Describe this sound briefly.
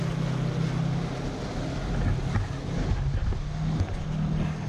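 Yamaha personal watercraft engine running under way at steady speed, over the rush of water and wind.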